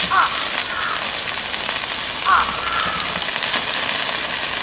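Duck meat sizzling in its own fat on a hot pan, a steady crackling hiss. Two short high calls come over it, about half a second in and again about two and a half seconds in.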